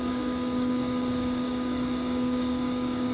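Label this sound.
TIG welder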